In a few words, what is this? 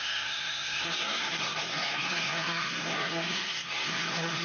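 cordless drill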